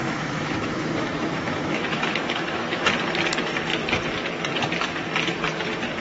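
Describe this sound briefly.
Model train running on layout track: a faint steady running noise.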